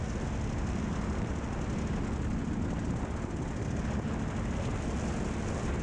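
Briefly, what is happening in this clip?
Go-kart's small engine running hard, heard from on board, with wind rush on the microphone.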